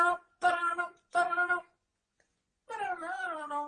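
A young male voice singing wordless syllables into a microphone: three short notes on the same pitch, then, after about a second's pause, a longer wavering note that slides downward.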